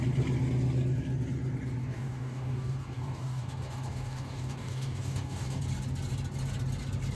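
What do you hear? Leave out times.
Classic cars' engines idling as they roll slowly past in turn.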